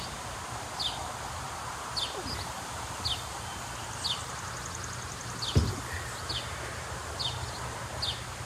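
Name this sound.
bird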